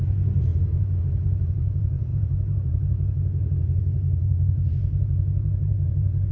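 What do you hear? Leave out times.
Car engine and exhaust giving a steady low rumble, heard from inside the cabin while rolling slowly in city traffic.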